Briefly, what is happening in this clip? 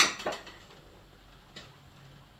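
Small metal fixings being handled at a wall by hand: short clinks, knocks and scraping rattles of screws, washers and a radiator wall bracket.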